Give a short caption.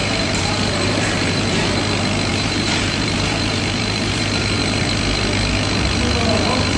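CO2 laser cutter running while it cuts thick acrylic: a steady machine hum with a low drone underneath.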